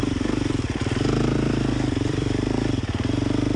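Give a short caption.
KTM dirt bike engine running on a trail ride, its pitch rising and falling as the throttle opens and closes, with occasional knocks and rattles from the bike going over rough ground.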